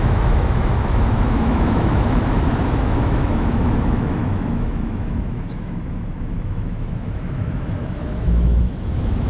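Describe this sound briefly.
Wind rushing over the microphone together with tyre and road noise from a moving car, a steady heavy rumble with no voices.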